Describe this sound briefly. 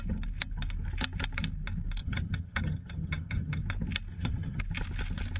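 Loud continuous low rumble with dense crackling throughout: wind and water noise on a camera mounted on a double scull under way.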